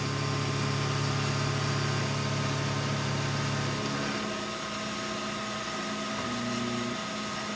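Vertical milling machine running with a steady mechanical hum. A lower part of the hum drops out about four seconds in, while the rest keeps running.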